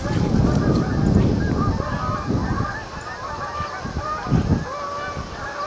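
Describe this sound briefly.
A flock of geese honking repeatedly, many short calls overlapping at several pitches.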